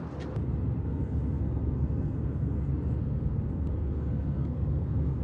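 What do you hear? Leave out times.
Airliner cabin noise in flight: a steady low roar of engines and rushing air.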